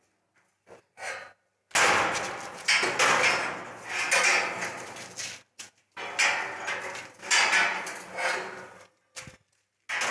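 Corrugated steel rolling shutter banging and rattling in three long bursts, each starting with a sharp bang and fading away, as its spring drum is worked with steel rods.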